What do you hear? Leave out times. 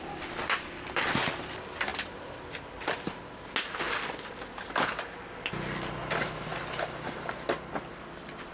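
A blade chopping at a coconut.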